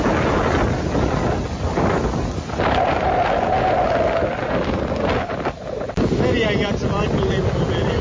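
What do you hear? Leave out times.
Strong, gusting storm wind from a passing hurricane buffeting the microphone, over the rush of heavy breaking surf.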